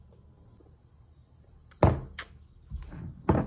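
A few knocks and thuds in the second half, the loudest about halfway through and another near the end, with a short click and a brief rustle between them.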